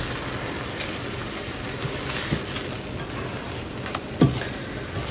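Scrambled eggs cooking in a skillet over lowered heat with a faint sizzle, as a rubber spatula pushes and folds them, with a few soft knocks of the spatula against the pan, the clearest near the end.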